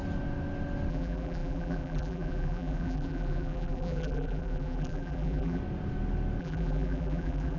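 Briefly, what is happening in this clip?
Scania Citywide LFA articulated city bus with a compressed-natural-gas engine, heard from inside the passenger cabin while driving. A steady low rumble runs under whining drivetrain tones that shift pitch a few times, with light clicks and rattles scattered throughout.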